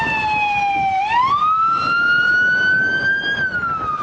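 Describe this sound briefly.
Police car sirens wailing.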